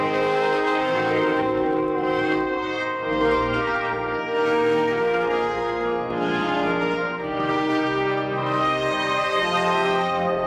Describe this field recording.
Funeral Celebration of Ladislav Novak, famous stopper of Dukla Praha FC who was big star in 50ies and 60ies and in the silver team at the world cap in Chili.